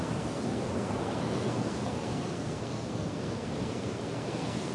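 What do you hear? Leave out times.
Sea surf: a steady rush of breaking waves.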